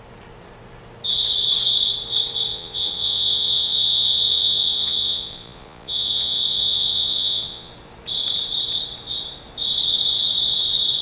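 A high-pitched whistle blown in long, steady blasts with short, irregular breaks between them, starting about half a second in. It is typical of a railway platform attendant warning passengers back from the edge as a train comes in.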